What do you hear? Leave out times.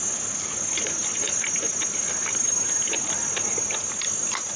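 Insects trilling in a steady, high-pitched drone, with scattered soft clicks and smacks of a person chewing food close to the microphone.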